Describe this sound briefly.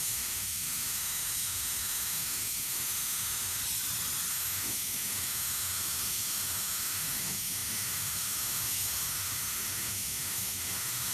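Gravity-feed air spray gun hissing as it sprays paint: a few short bursts first.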